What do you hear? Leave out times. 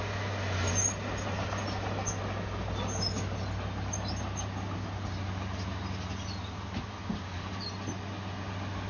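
Heavy diesel engine of earthmoving equipment running steadily under load.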